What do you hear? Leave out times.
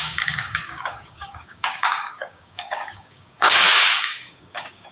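Taped, sealed headset packaging being worked open: several short bursts of crinkling, scraping and tearing.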